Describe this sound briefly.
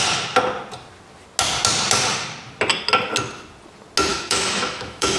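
Hammer driving a chisel against the old wheel-bearing inner race on a VAZ-2110 front hub held in a vise. Repeated sharp steel-on-steel blows come in quick bursts of several strikes with short pauses between, each ringing briefly, as the race is knocked off the hub.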